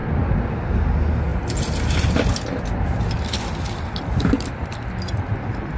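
Small plastic G.I. Joe figure parts and weapons clicking and rattling against each other as a hand rummages through them in a dirt-filled cardboard box, with two sharper clicks about two and four seconds in. A steady low rumble runs underneath.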